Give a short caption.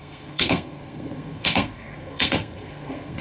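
Several sharp clicks and light knocks, a few of them in quick doubles, from the clips and probes of a homemade car-battery spot welder being handled.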